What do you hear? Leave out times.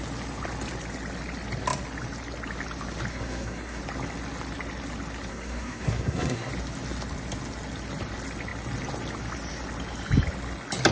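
Mini samosas deep-frying in a pan of hot oil: a steady sizzle and bubbling. A few light clicks sound over it.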